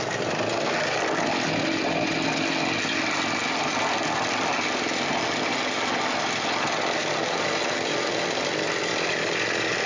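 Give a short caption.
Electric lassi churner running steadily, its motor-driven steel shaft spinning in a covered steel pot and whipping curd into froth.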